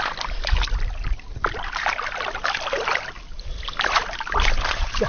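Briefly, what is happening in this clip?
Shallow muddy water sloshing and splashing in irregular swishes as a person wades barefoot and gropes through it by hand.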